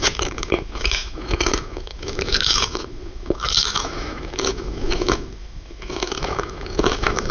Sound effects > Objects / House appliances
Crispy tortilla chewing
Originally I wanted to record sajtostallér chewing, but at home there was no sajtostallér. So I had to reproduce with crispy baked tortilla, for a film. Recorded with a Rode NT1 microphone on Steiberg audioitnerface.
eating, tortilla, chips, chewing, eat, crunchy, biting, snack, bite, sajtostaller, chew, crunch